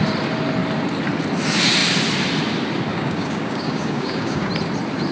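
Outdoor city ambience during a walk: a steady background rush, with a brief hiss about one and a half seconds in.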